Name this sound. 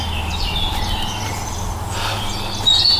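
birds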